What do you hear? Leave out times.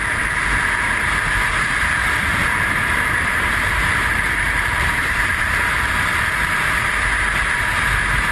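Steady rush of freefall wind over the camera's microphone during a skydive: an even noise that holds at one level throughout.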